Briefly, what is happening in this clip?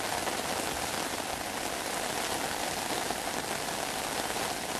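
Steady rain falling on wet pavement and foliage: a constant hiss with a few louder drops standing out.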